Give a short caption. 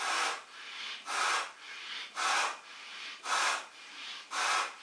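Blowing up a 16-inch pearl purple latex balloon by mouth: a couple of breaths.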